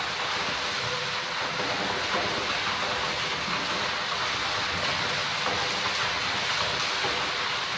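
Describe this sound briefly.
Water splashing and sloshing without a break as a gorilla churns and spins in a plastic paddling pool, a steady wash of spray.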